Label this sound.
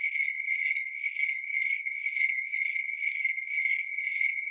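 cricket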